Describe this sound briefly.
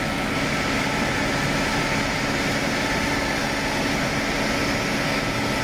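Circular-saw log-sawing machine running steadily, its motor and spinning blade making a continuous drone with several held tones that stays even throughout.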